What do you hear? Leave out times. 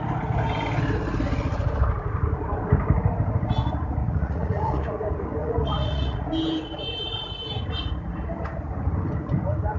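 Busy city street ambience.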